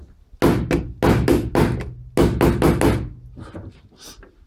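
A hammer tapping a flat pry tool in under thin aluminium cladding, driving it along the timber frame toward a nail. A quick run of sharp taps comes between about a half and three seconds in, followed by a few fainter taps.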